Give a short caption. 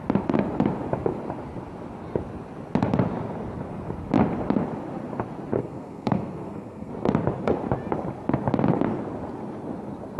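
Aerial fireworks display.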